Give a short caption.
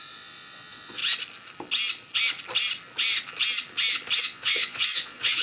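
RC car steering servo chattering.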